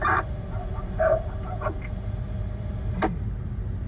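A dog barks three times in short barks within the first two seconds. A single sharp click comes near the end.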